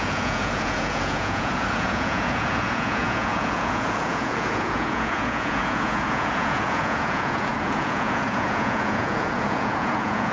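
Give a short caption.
Night-time city road traffic: cars driving past with a continuous rush of tyre and engine noise that starts abruptly.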